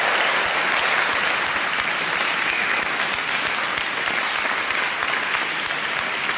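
Large audience applauding: dense, steady clapping that fades and cuts off near the end.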